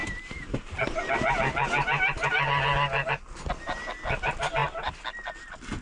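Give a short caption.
Domestic geese calling.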